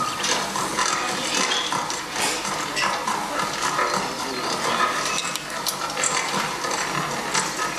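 Film soundtrack heard through a hall's loudspeakers: a horse carrying an armoured rider moving over rough, rocky ground, with irregular clattering and knocks.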